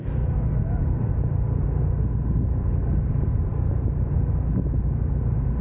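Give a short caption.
Busy city street traffic heard while riding through it: a steady mix of motorbike and car engines over a heavy low rumble.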